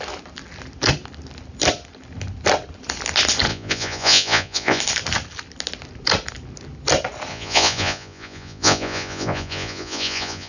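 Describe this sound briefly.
Glossy slime being squeezed, stretched and kneaded by hand, with wet crackling and squishing.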